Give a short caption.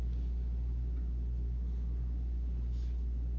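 A steady low hum throughout, with a few faint, soft ticks and rustles from fishing line being handled while half hitches are tied.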